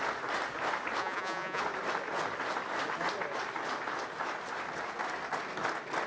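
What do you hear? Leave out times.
Crowd applauding steadily: many hands clapping at once, with no break.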